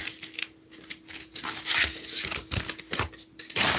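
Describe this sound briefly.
A wax-paper pack of baseball cards being torn open and crinkled: irregular sharp crackles and rustles.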